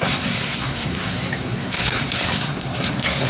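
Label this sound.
chewing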